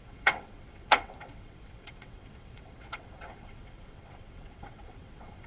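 Irregular sharp clicks and ticks, picked up underwater, over a faint steady hiss: two loud clicks about half a second apart near the start, then a few fainter ticks spread out.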